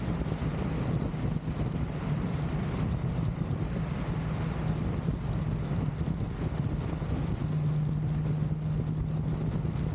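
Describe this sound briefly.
2024 Ford Mustang GT's 5.0-litre Coyote V8 through its stock active exhaust, cruising with a steady low drone, heard under strong wind buffeting on an outside microphone.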